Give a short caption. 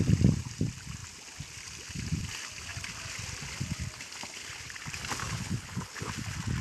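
Water from a hose spraying and splashing onto wild boars and muddy ground, a steady hiss, with a few louder low rumbles.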